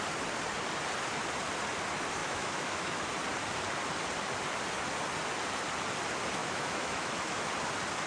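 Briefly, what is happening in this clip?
Steady rushing noise of a mountain bike being ridden on a trail: wind on the camera microphone and tyre noise.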